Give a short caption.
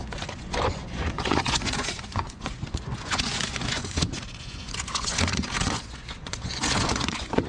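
A skin of cured flexible epoxy, studded with vinyl flakes, being peeled and torn out of a plastic tub: a long run of irregular crackles, scrapes and tearing.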